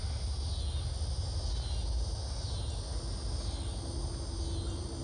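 Evening insect chorus: a continuous high chirring that swells and fades in slow waves, over a low rumble.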